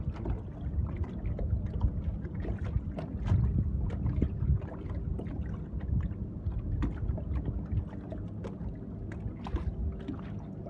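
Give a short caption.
Small waves lapping and slapping against a boat's hull in short irregular splashes, over a steady low hum. Gusts of wind buffet the microphone now and then.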